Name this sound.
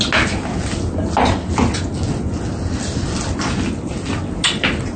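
chopsticks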